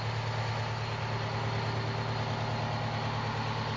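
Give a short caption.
Vintage American fire engine's engine idling steadily.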